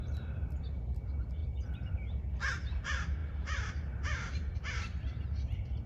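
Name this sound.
bird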